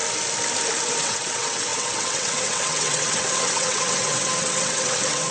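Stream water running and splashing over rocks, a steady even rush, with faint steady hum-like tones underneath.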